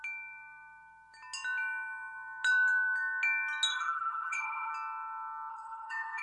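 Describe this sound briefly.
Wind chimes struck at irregular moments, several clear tones ringing on and overlapping.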